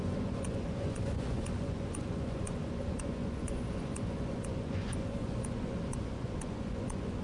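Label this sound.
clock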